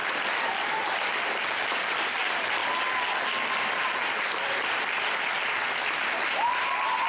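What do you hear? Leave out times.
Audience applauding and cheering.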